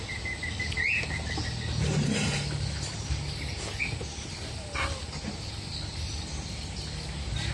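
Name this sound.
bird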